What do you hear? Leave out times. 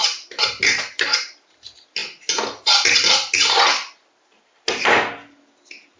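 Small metal parts being handled on a workbench: a run of irregular clinks, rattles and scrapes.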